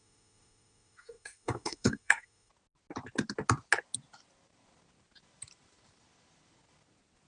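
Computer keyboard keys typed in two short, quick flurries of clicks, with a brief pause between them; otherwise near silence.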